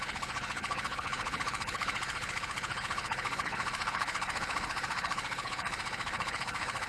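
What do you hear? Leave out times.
Small boat's engine running steadily with a knocking beat while the boat moves along.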